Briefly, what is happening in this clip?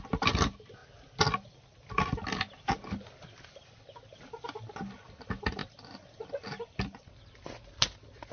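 Farmyard animal calls with scattered short knocks and clatters.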